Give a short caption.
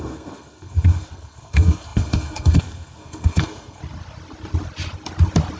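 Keystrokes on a computer keyboard: a handful of separate key taps as a short number is typed and Enter pressed.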